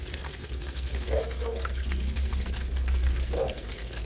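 Water gushing in a heavy, steady stream out of an open PVC drain pipe and splashing onto the ground, with a low rumble underneath: the drain's backed-up water rushing out once the hydro jetter has broken through the blockage.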